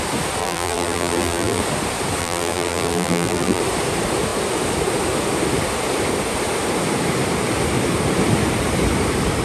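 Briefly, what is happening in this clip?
Loud, steady rush of a fast, churning, silt-laden glacial river, with some wind on the microphone.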